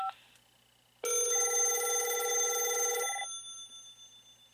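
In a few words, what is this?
telephone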